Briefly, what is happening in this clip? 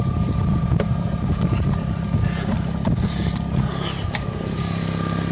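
Boat motors running steadily at trolling speed, led by the Suzuki 9.9 HP kicker outboard, with a faint steady whine and wind and water noise.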